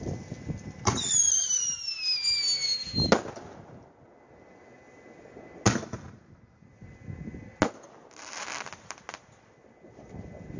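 Fireworks going off. About half a second in, a whistling firework gives a loud whistle that falls in pitch for about two seconds and ends in a sharp bang. Two more single bangs follow about two seconds apart, then a short hiss with a few pops.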